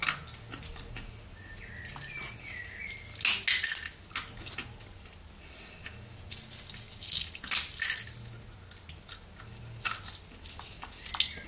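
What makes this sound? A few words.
sunflower seed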